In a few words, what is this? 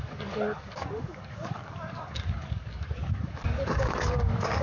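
crowd shouting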